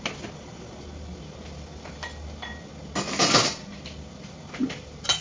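Kitchen utensils and cookware handled: a few light clicks and knocks, and a short, louder clattering scrape about three and a half seconds in, over a faint low hum.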